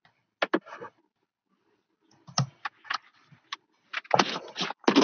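Computer keyboard keys clicking in a few separate taps, as text is deleted in a word-processor document. Near the end comes a louder, denser stretch of noise.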